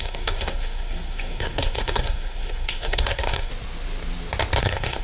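Fingers working a small circuit-board stack in a thin metal tray: four short bursts of quick clicking and scraping.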